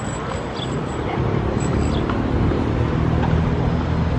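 Low, steady engine hum growing gradually louder, like a motor passing nearby.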